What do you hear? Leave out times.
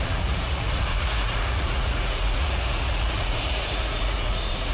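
Boeing 737-800's CFM56-7B jet engines at takeoff thrust: a continuous low rumble that slowly fades as the aircraft moves away.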